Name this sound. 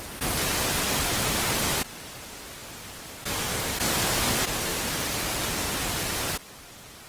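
static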